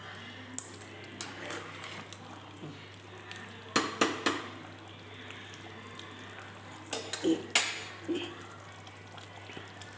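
Metal ladle stirring thick curry in a pressure cooker pot and clinking against the pot's sides and rim, with three quick clinks about four seconds in and another cluster about seven seconds in, over a low steady hum.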